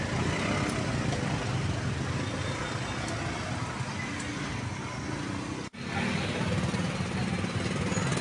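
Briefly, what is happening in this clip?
Busy street ambience: traffic running steadily.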